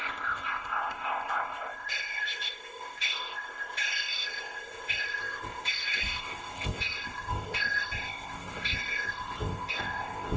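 Locomotive bell ringing steadily from about one and a half seconds in, roughly three strokes every two seconds, each stroke ringing on into the next. Before it there is a short irregular clatter, and later a low rhythmic thumping runs underneath.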